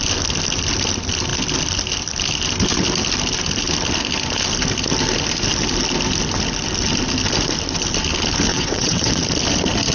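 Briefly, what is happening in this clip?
Wire shopping trolley being pushed over car-park tarmac.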